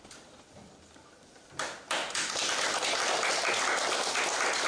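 A few faint scattered taps, then about two seconds in an audience starts applauding, and the applause carries on steadily.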